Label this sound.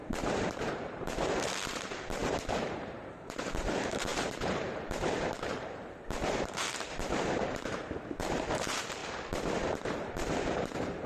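fireworks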